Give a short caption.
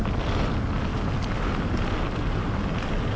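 Steady wind rumble and buffeting on an action camera's microphone while it moves at speed, with a few faint clicks.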